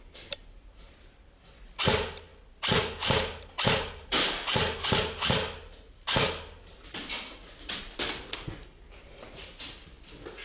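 Airsoft electric gun (a G&G GC26, M4-type AEG) firing single shots on semi-auto: about fifteen sharp cracks, irregularly spaced over some seven seconds starting about one and a half seconds in, each echoing off the hard walls of the building.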